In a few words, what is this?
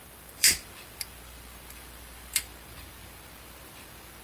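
lighter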